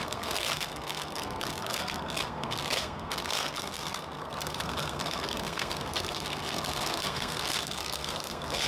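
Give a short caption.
Clear plastic packaging crinkling and crackling as it is handled, a strip of small bags of round diamond-painting drills being worked out of its plastic sleeve. The crackling is irregular.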